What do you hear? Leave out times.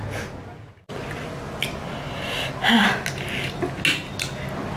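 Short wet mouth clicks and lip smacks from eating.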